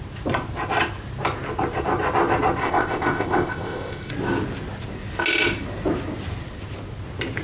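Steel parts of a small metal jig being handled on a wooden workbench: light knocks, then a scraping rub of steel sliding on steel for about two seconds. About halfway through comes one sharp, ringing clink of metal striking metal, followed by a few soft knocks.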